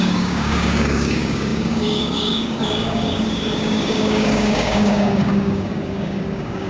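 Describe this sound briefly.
Engine of a moving road vehicle running steadily as it drives along.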